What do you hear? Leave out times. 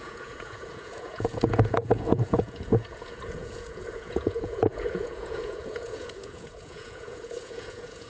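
Sea ambience heard through an underwater camera.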